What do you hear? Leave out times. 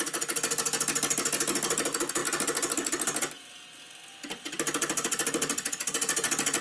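Bowl gouge cutting into a spinning, out-of-round sycamore branch blank on a wood lathe, making a fast, even hammering as the edge strikes the uneven wood on each turn.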